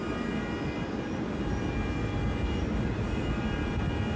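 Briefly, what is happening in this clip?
NYC subway train running on curved elevated track.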